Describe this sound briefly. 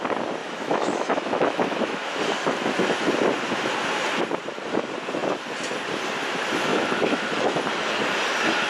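Jet engines of an Airbus A310-300 running at low power as the airliner rolls out along the runway after landing: a steady rushing jet noise.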